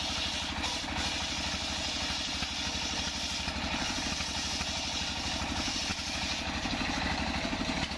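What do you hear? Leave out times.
Belt-driven circular saw of a homemade sawmill ripping young coconut wood, its stationary engine running steadily.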